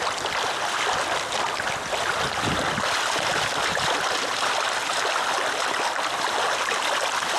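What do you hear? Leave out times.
Small waves lapping against a rocky lake shore and concrete boat ramp: a steady splashing and trickling with a fine crackle of water on stones.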